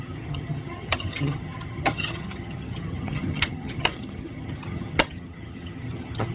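Metal cutlery scraping and clinking against a plate while scooping saucy noodles: a string of sharp clicks, the loudest about four and a half seconds in.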